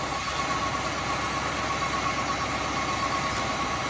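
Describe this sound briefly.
Tiller ladder fire truck's engine running steadily at idle, a continuous low rumble with a thin steady high whine over it.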